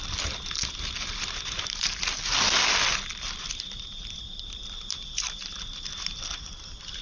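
Thin plastic bag rustling and crinkling as hands work in it, with scattered small clicks and a louder rustle about two and a half seconds in. A faint steady high-pitched tone sits underneath.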